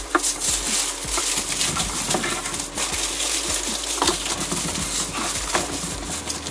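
Aluminium foil crinkling and rustling in irregular crackles as it is wrapped and pressed around a wire wreath frame.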